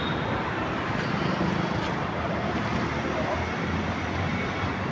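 Steady road traffic noise from vehicles passing.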